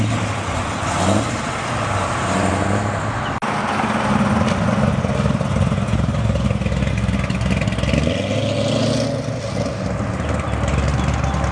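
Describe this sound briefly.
Corvette V8 engines revving and accelerating as two cars pull out one after the other.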